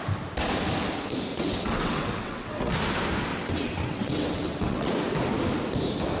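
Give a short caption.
Punches and kicks landing on a leather focus mitt and arm shield during pad-work drills.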